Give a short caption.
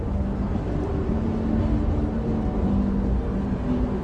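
Road traffic running past: a steady low rumble of engines and tyres.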